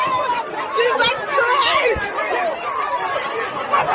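Several people's voices talking over one another, too jumbled to make out words.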